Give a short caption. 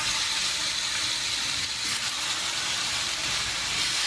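Yogurt-marinated chicken tikka skewers sizzling steadily on a hot grill pan as they are laid down.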